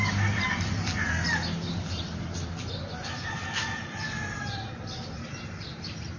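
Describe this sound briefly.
A rooster crowing faintly a few times.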